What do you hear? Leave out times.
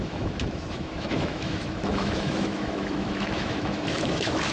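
Wind buffeting the microphone, with a faint steady low hum underneath.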